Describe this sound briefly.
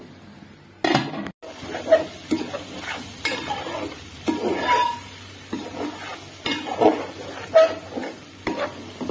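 Chicken curry sizzling in hot oil in a metal pot while a metal ladle stirs it, scraping the pot in repeated strokes.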